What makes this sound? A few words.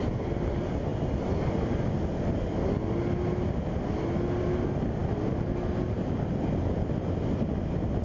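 moped engine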